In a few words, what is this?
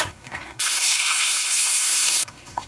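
food chopper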